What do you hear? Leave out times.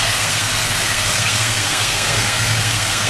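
Tilapia in mustard-paste gravy sizzling steadily in an open pan on a gas stove.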